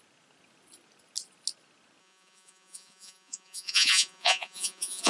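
Costume-jewelry necklaces being handled: a few faint clicks of beads at first, then, in the last second and a half, a quick run of clinks and rattles as beaded wire and metal chain are moved about on the table, loudest just before the end.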